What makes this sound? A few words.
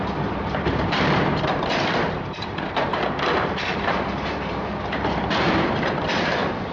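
handle-making machine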